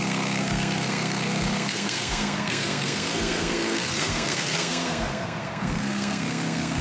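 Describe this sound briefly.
Isuzu D-Max's tuned diesel engine revving with the bonnet open.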